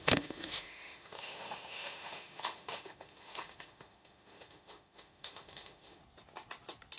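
Plastic toy packaging crinkling and rustling as it is handled close to the microphone, starting with a loud crackle and followed by many small, irregular clicks of little plastic pieces being moved about.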